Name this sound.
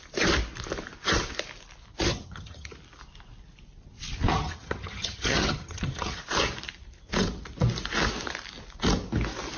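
slime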